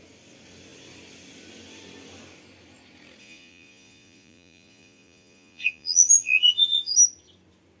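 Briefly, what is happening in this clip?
Tledekan gunung, a blue flycatcher, singing three bouts of rapid, high, whistled notes, many of them falling sharply.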